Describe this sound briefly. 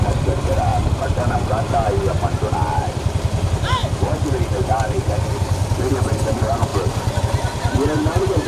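A motor vehicle's engine running steadily throughout, with indistinct voices over it.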